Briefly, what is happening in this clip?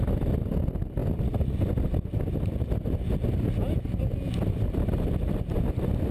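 Honda Rebel motorcycle on the move: wind rushing over the microphone, with the engine running and tyres on a wet road underneath.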